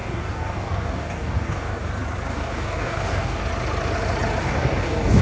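A car engine idling steadily as the donor vehicle in a jump-start, charging a flat Hilux battery through jumper cables. It swells briefly about five seconds in.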